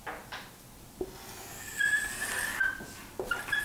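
A whiteboard marker squeaking in a few short high-pitched strokes as a straight line is drawn across the board, after a couple of light ticks of the marker against the board.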